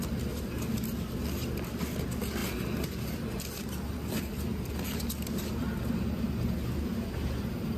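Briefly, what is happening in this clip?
Baggage wrapping machine wrapping luggage in plastic stretch film: a steady low motor hum with the film crackling and scraping as it pulls off the roll.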